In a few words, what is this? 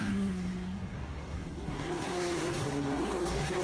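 motorcycle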